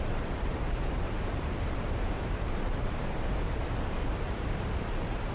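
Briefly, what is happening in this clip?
Waterfall pouring into a plunge pool: a steady, even rushing noise that does not change.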